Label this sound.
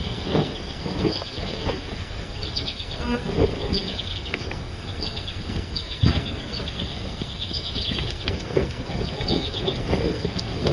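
insects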